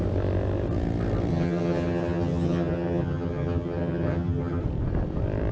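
Small single-cylinder minibike engine accelerating along the road, its pitch rising several times and dropping back at each gear shift.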